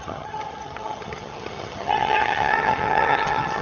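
Voices shouting during a football game, turning into a loud, drawn-out yell about two seconds in.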